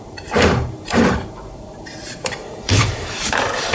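A cardboard-sided filament spool being lifted out of a plastic filament-dryer chamber: a few light knocks and scrapes, with the sharpest knock about three seconds in.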